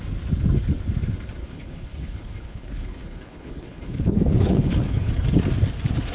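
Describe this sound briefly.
Wind buffeting the microphone in an uneven low rumble, with scattered knocks and rustles from the wrapped ribs being handled.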